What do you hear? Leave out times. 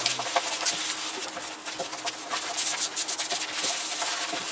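Two pairs of hands rubbing linseed oil into a bare wooden benchtop.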